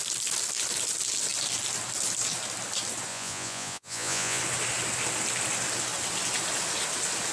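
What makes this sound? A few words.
rain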